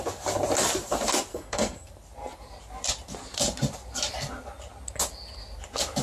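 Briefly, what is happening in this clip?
Alaskan malamute panting and moving about, its claws ticking on the floor in quick, irregular clicks.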